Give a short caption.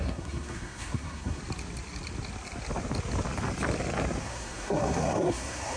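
Wind buffeting the microphone of a moving bicycle rider, gusting unevenly, over a low rumble from the bike rolling across brick paving.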